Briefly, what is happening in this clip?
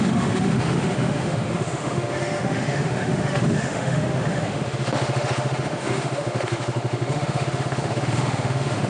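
Motorcycle engine running steadily while riding over a rough, rocky dirt trail.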